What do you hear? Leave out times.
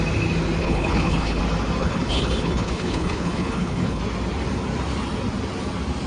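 Road traffic running past an open-air street food stall.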